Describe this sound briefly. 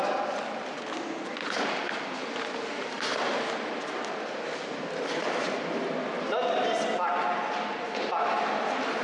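Short spoken bursts of a man's voice in a large, echoing sports hall.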